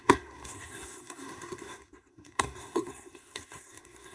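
Cardboard shipping box being opened with a pocket knife: packing tape slit and torn, and the flaps pulled open with tearing and rustling of cardboard. Sharp knocks come at the start and again about two and a half seconds in.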